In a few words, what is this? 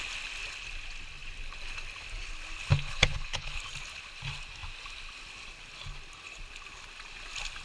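water slide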